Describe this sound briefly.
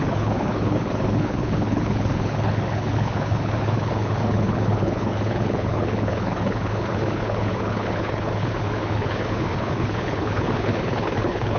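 Japan Coast Guard helicopter close overhead: the steady, loud noise of its rotor and turbine engines, with a thin high whine over it.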